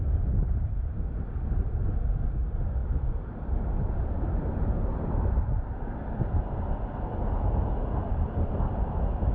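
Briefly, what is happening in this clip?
Wind buffeting the microphone of a chest-mounted action camera on a moving bicycle, a steady heavy rumble.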